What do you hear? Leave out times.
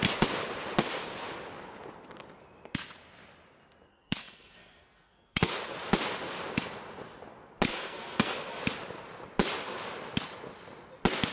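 Aerial firework shells bursting in rapid succession, many sharp bangs each with an echoing tail.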